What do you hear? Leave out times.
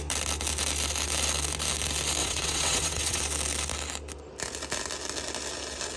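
Wire-feed (MIG-style) welder arc crackling as it welds steel plate, in two runs.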